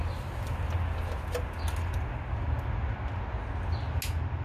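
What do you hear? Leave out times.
Light clicks and handling of a wiring-harness plug being pushed onto the throttle position sensor on an LS1 throttle body.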